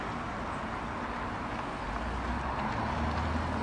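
Steady city traffic noise, with a bus's low engine hum coming in about halfway through as it passes close by.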